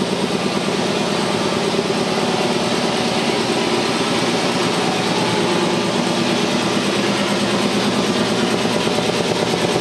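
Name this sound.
air compressor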